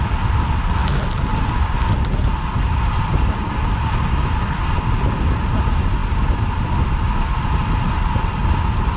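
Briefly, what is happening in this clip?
Wind rushing over a bicycle-mounted action camera's microphone as a road bike is ridden at race speed: a loud, steady low rumble with a steady mid-pitched hum over it.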